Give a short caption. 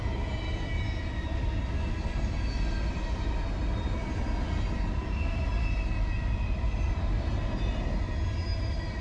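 Freight cars of a CSX manifest train, containers on flatcars, rolling steadily past: a continuous rumble of steel wheels on rail with several high, drawn-out ringing squeal tones from the wheels that drift slowly in pitch.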